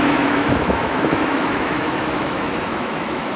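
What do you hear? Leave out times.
ZSSK class 350 electric locomotive pulling a passenger train away, running past close by with a steady electric hum.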